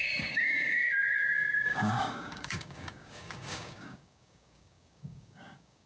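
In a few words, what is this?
whistle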